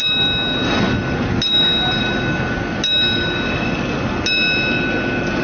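Big Chute Marine Railway's boat carriage rolling along its rails with a steady rumble. Over it, a warning bell strikes about every second and a half, each ring lingering until the next.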